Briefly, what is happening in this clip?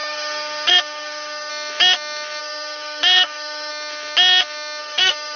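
Desoldering gun's vacuum pump buzzing as it sucks molten solder from a chip's through-hole joints.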